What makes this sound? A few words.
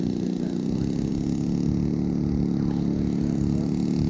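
model airplane engine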